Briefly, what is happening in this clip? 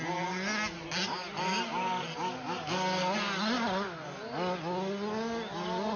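Several 1/5-scale RC trucks' small two-stroke petrol engines racing, overlapping, each revving up and down as the trucks accelerate and brake round the track.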